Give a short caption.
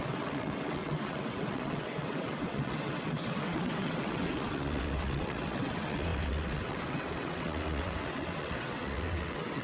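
Steady noise of travelling along a road: wind rushing over the microphone.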